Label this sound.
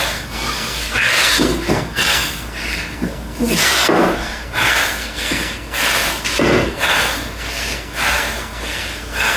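breathing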